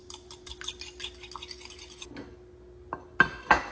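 Fork beating an egg in a small ceramic bowl, the tines clicking against the bowl about five times a second. The beating stops a little past halfway, and near the end come a few sharper clinks of crockery being set down, the two loudest close together.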